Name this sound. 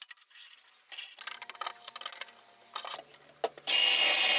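drill press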